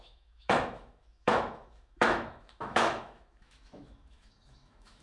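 Five evenly spaced hammer blows, a little under a second apart, each trailing off in a short echo.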